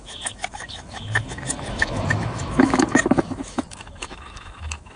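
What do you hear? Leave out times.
Hand handling of an old wooden bookbinder's plough: scattered scratches, scrapes and clicks of wood and rusty metal parts as its wooden screw is turned and the parts are moved, with a few louder knocks along the way.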